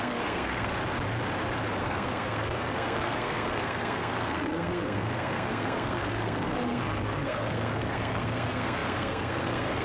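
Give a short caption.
Loud, steady rushing of a mountain river in flood, with a low steady hum underneath.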